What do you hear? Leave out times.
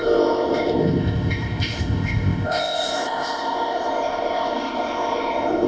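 Nathan K3LA five-chime horn on a Union Pacific GE C44ACM locomotive sounding at close range.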